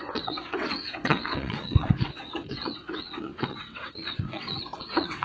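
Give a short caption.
Pigeons in a wooden loft being handled.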